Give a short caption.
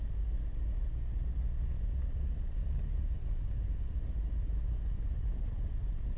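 Steady low rumble of road and tyre noise inside the cabin of a moving car on the highway.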